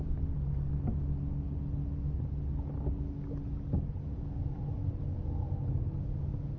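A steady low mechanical hum, with a few light knocks about a half and three and a half seconds in.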